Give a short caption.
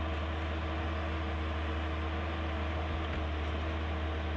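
Diesel engine of heavy machinery running loud and steady at a constant speed, with a few sharp cracks over it.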